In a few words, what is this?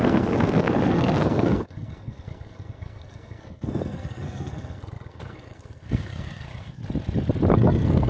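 wind noise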